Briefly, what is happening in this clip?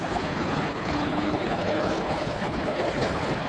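Vintage W-class electric tram running along street track.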